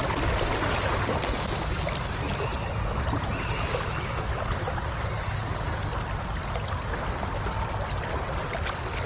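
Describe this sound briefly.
Steady rush of a flowing river current around a wading angler.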